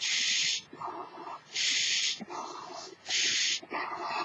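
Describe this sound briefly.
A person blowing up a large latex duck-figure balloon by mouth, breath after breath.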